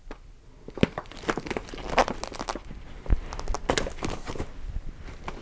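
Clear plastic storage envelopes and cellophane-packaged craft supplies crinkling and rustling as they are handled and flipped through, with irregular clicks and taps. It is sparse at first and busier from about one and a half seconds in.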